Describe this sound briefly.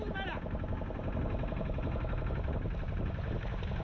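A boat engine running steadily at idle, a low rumble with a fast even pulse.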